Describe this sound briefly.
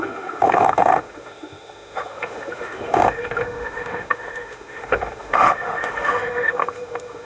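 Muffled underwater sound picked up by a camera in a sealed underwater housing. Irregular knocks and rushing noises come and go, over a faint steady hum and scattered small ticks.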